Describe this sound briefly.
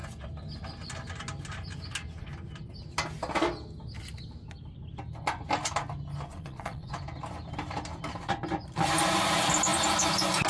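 Hand ratchet and socket fastening the exhaust heat shield's bolts: scattered clicks and knocks of the tool and metal parts.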